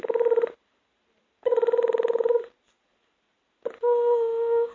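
A person imitating a phone ringing with the voice: three buzzy, trilled rings of about a second each, a second apart, all at the same pitch.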